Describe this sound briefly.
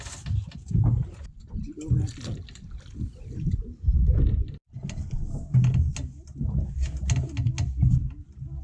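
Indistinct voices over an uneven low rumble, with scattered short clicks.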